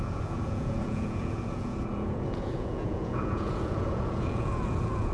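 A furnace running: a steady low rumble with a faint high hum over it.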